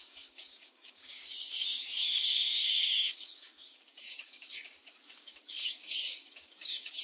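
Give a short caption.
Little egret nestlings calling in the nest: high, hissy calls.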